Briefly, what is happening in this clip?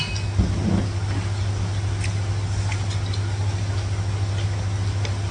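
Steady low hum, with a few light clinks and taps of spoons and cups on plates and bowls at a floor-spread meal.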